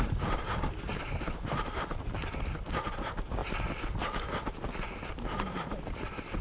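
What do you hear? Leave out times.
Wind buffeting the microphone of a camera carried on a run.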